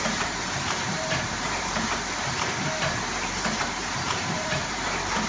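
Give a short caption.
C21DX ultrasonic pyramid tea bag packing machines running together: a steady mechanical hiss and clatter.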